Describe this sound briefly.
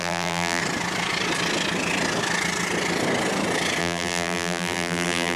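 Toy CC 206 locomotive train set playing recorded train sounds as it runs.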